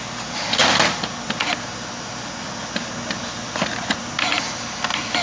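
Sharp clicks and knocks of hard plastic parts being handled and fitted on a fuel pump module. There is a loud double click about half a second in, lighter ticks through the middle, and another loud click near the end.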